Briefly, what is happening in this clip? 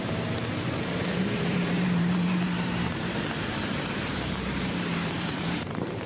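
Steady rain falling on wet pavement, with a low engine hum from vehicles that comes and goes underneath.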